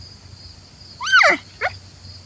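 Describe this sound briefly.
Shetland sheepdog puppies vocalising as they play-wrestle.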